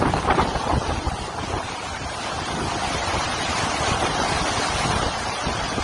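Hurricane-force wind and driving rain rushing steadily, with gusts buffeting the microphone, heaviest in the first second or so.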